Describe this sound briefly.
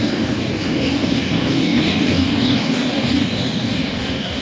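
Freight train's open box wagons rolling past: a steady rumble with wheel clatter and a few sharp clicks.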